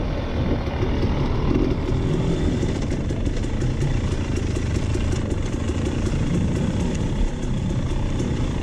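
Off-road motorcycle engine running as the dirt bike is ridden along a rooty trail, its note shifting with the throttle. A steady run of small knocks and rattles comes from the bike over the bumps.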